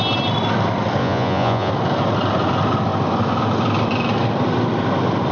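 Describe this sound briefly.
Motorcycle riding through city traffic: a steady rush of wind and engine noise.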